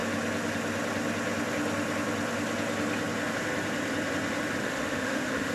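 Vehicle engine idling, a steady low hum that does not change.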